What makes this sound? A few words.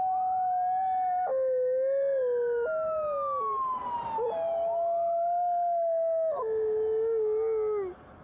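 siren and dog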